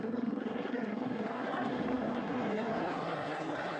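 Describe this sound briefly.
Boeing AH-64 Apache attack helicopter flying a display pass: a dense, fast rotor chop over engine noise.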